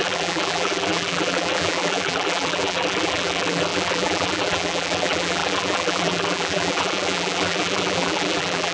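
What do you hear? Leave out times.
Steady rushing water in a polar bear pool, an even hiss like a waterfall or stream.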